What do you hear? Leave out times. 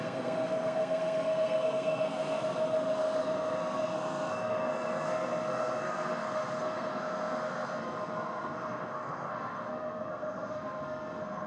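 Bombardier CRJ regional jet's twin rear-mounted turbofans running at taxi power as it rolls past, a steady high whine over a roar.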